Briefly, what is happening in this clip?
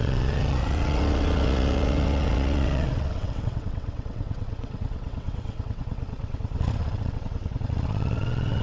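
Yamaha Drag Star 400's air-cooled V-twin engine pulling away under throttle.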